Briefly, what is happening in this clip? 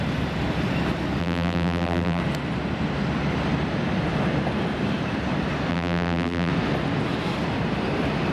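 Class 225 diesel locomotive pulling away with a train of loaded car-carrier wagons.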